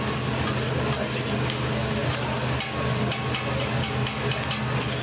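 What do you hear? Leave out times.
Metal spatulas clicking and scraping on a hot teppanyaki griddle as rice is chopped and stirred, over a steady sizzle of frying. A steady low hum runs underneath.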